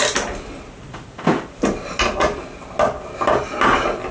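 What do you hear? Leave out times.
Hand ratchet wrench clicking in runs as lag bolts are driven to fasten a cast-iron vise to a wooden benchtop, with sharp knocks of metal tools and hardware in between.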